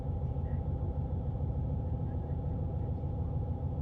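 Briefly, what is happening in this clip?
Engines of a car ferry running steadily under way: a constant low drone with a faint steady hum above it.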